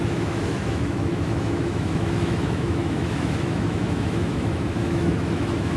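Steady waterborne ambience: water and wind noise over a low, even boat-engine drone. There are no distinct events.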